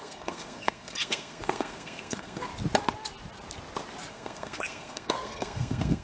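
Tennis rally: a sharp hit of racquet on ball every second or two, with ball bounces on the hard court. Voices start near the end.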